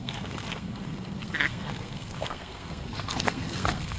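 Ducks quacking faintly: a few short, scattered calls, the clearest about one and a half seconds in, over a low steady rumble.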